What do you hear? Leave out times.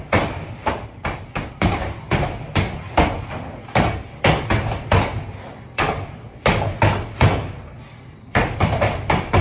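Boxing gloves punching a hanging heavy bag.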